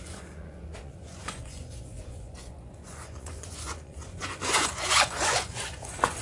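Gold zipper on a Cordura travel pouch being unzipped around the pouch, a rasping run of zip teeth that is loudest about four and a half seconds in. The pouch's fabric is handled and rustles before it.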